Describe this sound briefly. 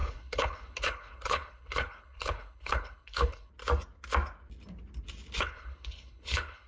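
Chef's knife chopping cabbage and green onion on a wooden cutting board. A few separate cuts come first.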